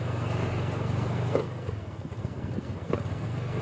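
Motorbike engine running steadily at low road speed, easing off for a moment about halfway, with a couple of knocks as the bike rides over the rough stone road.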